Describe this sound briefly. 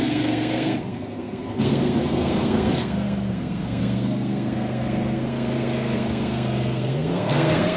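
Lifted mud truck engines running hard at high revs, the pitch sagging and climbing again several times as the trucks churn through mud, with a few abrupt breaks in the sound.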